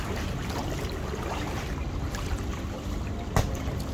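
Swimming-pool water sloshing and splashing as people move through it, with a single sharp slap about three and a half seconds in.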